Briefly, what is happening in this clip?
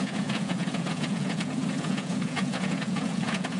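TP-10 potato peeling and washing machine running: a steady motor hum.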